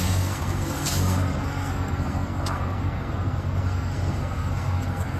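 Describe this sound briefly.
A steady low hum throughout.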